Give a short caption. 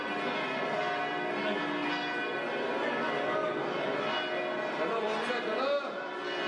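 Church bells pealing continuously, many overlapping ringing tones struck again and again.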